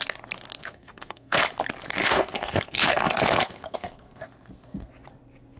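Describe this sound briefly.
Shiny foil wrapper of a baseball card pack being torn open and crumpled by hand.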